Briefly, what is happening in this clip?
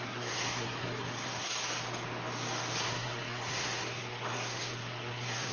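A broom sweeping a bare, untiled floor gritty with sand.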